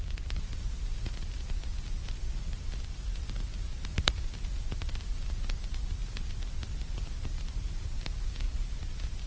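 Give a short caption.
Steady white-noise track: a low rumble under a thin hiss, flecked with small crackles.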